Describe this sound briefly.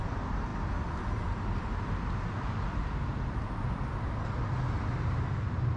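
Steady city road traffic: engines and tyres of passing cars and buses.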